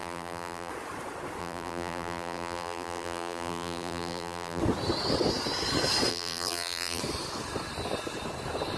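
Kyosho Inferno NEO 3.0 VE electric buggy making a full-throttle speed pass at about 120 km/h. The whine of its Surpass Hobby 4076 2000 kV brushless motor starts about halfway in and grows louder as the car approaches. It is loudest as the car goes by, then drops in pitch and fades as it moves away.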